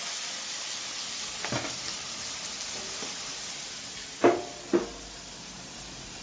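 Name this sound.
grilling meat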